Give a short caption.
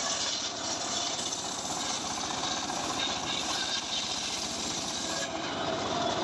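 Homemade 'srekel' circular sawmill cutting through johar logs.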